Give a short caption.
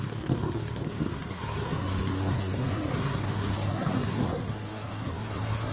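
Auto-rickshaw engine running steadily as it drives along a road, heard from inside the open cabin, with road and traffic noise. A few short high-pitched beeps sound through it.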